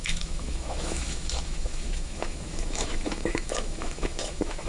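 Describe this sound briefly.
Close-miked chewing of a cream-filled red bean bun (soft bread, whipped cream and sweet red bean paste), with many sharp mouth clicks throughout.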